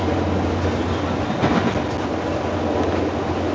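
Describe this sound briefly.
Running noise inside a moving passenger train carriage: a steady low hum under an even rumble.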